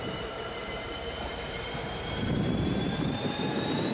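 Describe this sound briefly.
Freightliner Class 66 diesel locomotive, with its two-stroke V12 engine, approaching at the head of a container train and growing steadily louder.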